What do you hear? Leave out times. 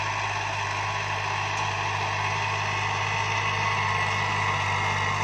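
Diesel tractor engine running under load while pulling a disc harrow through the soil, growing steadily louder as it draws near.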